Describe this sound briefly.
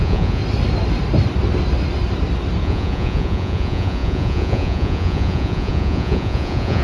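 Tobu 50000-series electric train running at speed, heard from inside the front car.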